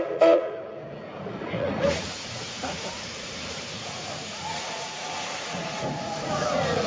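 Steam whistle of 1881 Baldwin steam locomotive No. 340 gives two short toots. About one and a half seconds in, a steady hiss of steam starts blowing from the cylinder cocks at track level.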